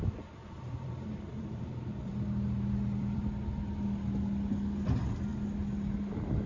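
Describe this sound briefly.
Case 580G backhoe loader's diesel engine running while the machine drives and turns.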